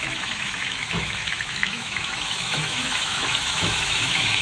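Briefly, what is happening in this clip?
Hot oil sizzling steadily as tomato wedges, red chillies and shallots fry in a wok, with light knocks and scrapes of a wooden spatula.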